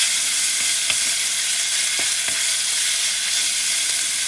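Diced chicken sizzling steadily in hot oil in a metal wok, stirred with a wooden spatula that scrapes and taps the pan a few times.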